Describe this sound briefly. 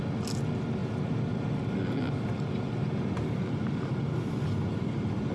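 Eating sounds: chewing, and a metal fork clicking and scraping in an aluminium foil pan. A few sharp clicks are scattered through.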